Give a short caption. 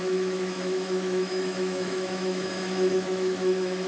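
Hand-held electric sander running steadily against the gel coat of a fibreglass sailboat hull, a constant motor hum with a rushing noise over it that swells and dips slightly as the pressure on the pad changes.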